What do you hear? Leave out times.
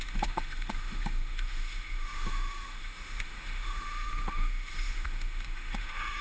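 Wind buffeting the microphone of an action camera on a moving bicycle, with tyre noise on tarmac and small rattles.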